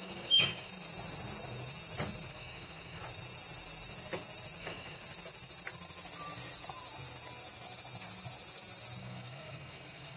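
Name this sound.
insect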